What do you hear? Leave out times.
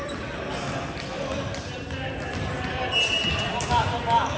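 Indoor volleyball in an echoing gymnasium: players calling to one another, with sharp smacks of the ball being hit and bouncing on the hardwood.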